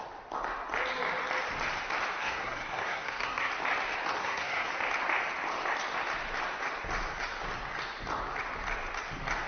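Audience applause: clapping breaks out less than half a second in, quickly fills out and holds steady.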